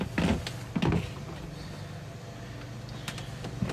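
Two short knocks, about half a second and a second in, from test leads and a multimeter being handled against a plastic toilet housing, then a couple of faint ticks near the end, over a steady low hum.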